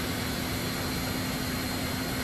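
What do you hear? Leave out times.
A 2008 GM/Chevrolet 4.8-litre gasoline V8 running in the truck.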